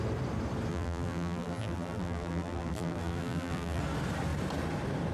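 Street traffic with a car driving by, its engine and tyres a steady low rumble, and a few brief sharp clicks near the middle.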